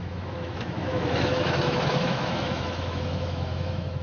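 Road gritting truck with a spreader body driving past, its engine getting louder as it goes by and loudest about two seconds in, then easing off.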